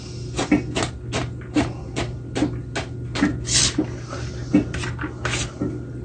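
Kitchen knife chopping carrot sticks into small cubes on a cutting board: short sharp knocks at about two to three a second, stopping shortly before the end.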